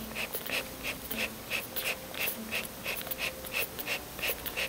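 Two-day-old dachshund puppies suckling at their mother, with soft wet smacking clicks coming quickly and unevenly, about three or four a second.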